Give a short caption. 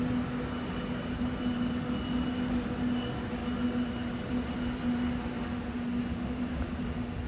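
A train running through the station, with a steady rumble and hum.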